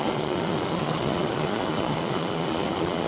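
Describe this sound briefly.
Class 390 Pendolino electric train pulling out of the station: a steady rumble of wheels and carriages on the rails that grows slowly louder as it gathers speed, with a whine that rises in pitch.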